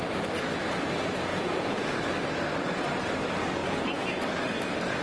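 Loud, steady background din of a crowded place: indistinct voices over a constant rumble, with no single event standing out.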